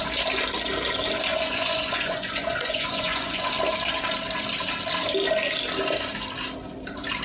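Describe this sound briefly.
A person urinating: a steady stream of urine splashing.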